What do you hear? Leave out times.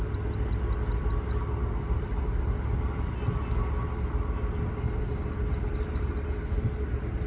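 Low, steady rumble of a distant Airbus A319's twin jet engines on approach.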